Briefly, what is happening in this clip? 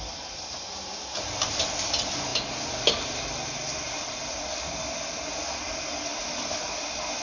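Stir-frying in a wok over a high gas flame.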